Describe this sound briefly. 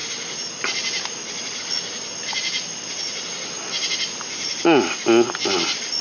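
Crickets chirping: a steady high trill with regular pulses.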